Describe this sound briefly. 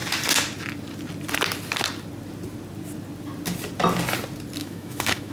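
Paper seed packets rustling and crinkling as they are handled and slid over one another, in several short bursts.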